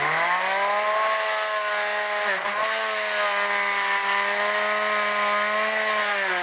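Master Mechanic oscillating multi-tool switched on, its pitch climbing quickly and settling into a steady, loud buzz as its blade cuts through the glue along the edge of a cuckoo clock's bellows in the wooden case. The pitch sags briefly about two and a half seconds in as the blade bites. The blade is nearly worn out.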